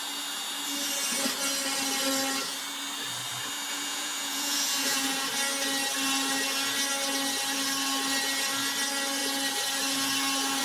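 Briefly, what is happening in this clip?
Bosch Colt trim router spinning a 1/8-inch single-flute end mill on a CNC router, cutting into wood shelving board. A steady high motor whine runs throughout.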